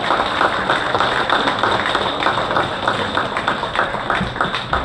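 Audience applauding, with sharp individual claps at about five a second standing out above a steady wash of clapping.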